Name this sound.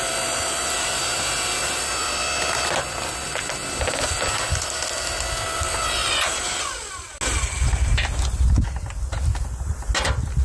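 log splitter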